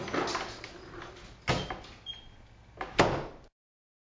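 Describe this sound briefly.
Wooden front door being opened and banged shut: a run of knocks and rattles.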